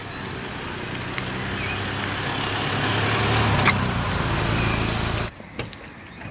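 Peugeot 307 hatchback driving past close by, its engine and tyre noise growing louder as it nears, then cutting off suddenly about five and a half seconds in. A single sharp click follows shortly after.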